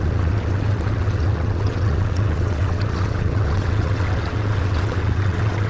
afternoon sea, Novigrad, Croatia - eavesdropping: under straw hat
as lazy cat would do - under a straw hat, listening to the sea voices
11 September 2012